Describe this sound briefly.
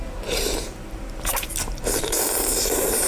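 A person slurping instant noodles in soup and chewing, in several separate slurps.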